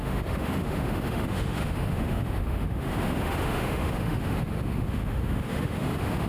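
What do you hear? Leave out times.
Wind buffeting an action camera's microphone held out on a selfie stick during a fast ski descent, a steady low rumble, with skis hissing and scraping over packed snow that swells in places as the skier turns.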